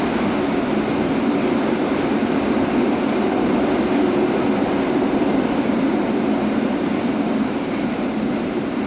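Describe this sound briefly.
Metro train running through a tunnel, heard from inside the carriage: a loud, steady rumble of wheels on rails.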